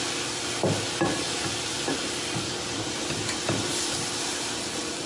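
Seasoned plant-based beefless ground sizzling in a frying pan with a little water just added, stirred with a spatula: two sharp knocks of the spatula against the pan about a second in, then lighter scrapes and taps over the steady sizzle.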